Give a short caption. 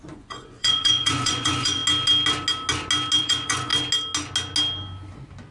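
Hand wire brush scrubbing a fresh weld bead on thin square steel tube, metal bristles scraping over the metal in quick back-and-forth strokes, several spells of strokes with short pauses between them.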